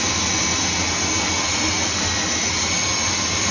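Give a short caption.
Electric hand mixer running steadily, its beaters whirring through cake batter.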